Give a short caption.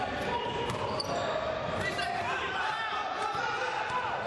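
Basketball game sounds in a large gym: the ball bouncing on the hardwood court, short squeaks and players' voices, echoing in the hall.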